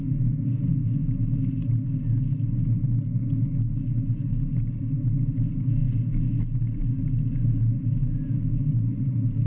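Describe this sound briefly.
Steady low rumble of wind and road noise on the camera microphone while riding a recumbent cycle along a highway shoulder.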